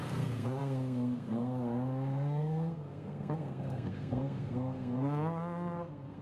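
Racing hatchback's engine revving hard as the car is driven around slalom cones. The pitch climbs twice and falls back between, where the driver lifts off.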